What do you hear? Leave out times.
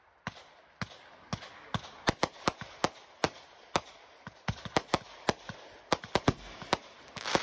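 Aerial fireworks bursting overhead.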